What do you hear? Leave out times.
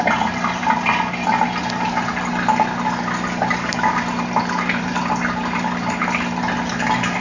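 Aquarium hang-on filter running: water trickling and splashing steadily into the tank in a fine, irregular patter, over a low steady hum.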